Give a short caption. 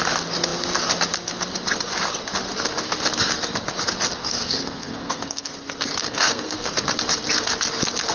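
Nylon fabric of a Coleman Tough Dome 2725 tent rustling and crinkling in irregular strokes as it is unfolded and smoothed out over the ground sheet, with light scrapes and knocks.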